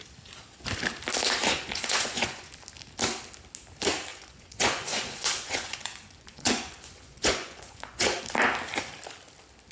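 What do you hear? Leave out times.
Hands squeezing and pressing a large mound of thick slime: wet crackling and squishing in irregular bunches, with a few short pauses between.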